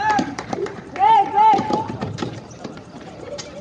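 Basketball players running on an outdoor hard court: quick footsteps and knocks, with short high-pitched sneaker squeaks, one near the start and three in a row about a second in.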